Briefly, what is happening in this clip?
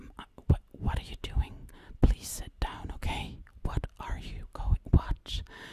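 Close, indistinct whispering into the microphone, broken up by sharp clicks and a few low thumps.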